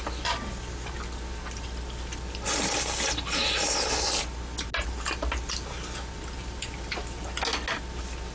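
Close-miked eating sounds: a noisy slurp of food from chopsticks about two and a half seconds in, lasting a second and a half, with soft chewing and a few light clicks of tongs and chopsticks.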